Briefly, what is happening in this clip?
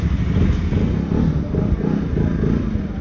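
A Bajaj Pulsar NS motorcycle's single-cylinder engine running steadily at low revs as a mechanic rides it slowly across the workshop floor.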